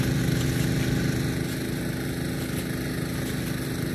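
The small engine of a water pump runs steadily at a constant pitch, pumping water to a Nelson P150 big gun sprinkler, with the hiss of the sprinkler's water jet over it.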